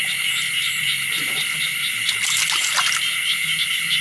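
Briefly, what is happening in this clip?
Night insect chorus, a steady high-pitched trill, over a low steady hum.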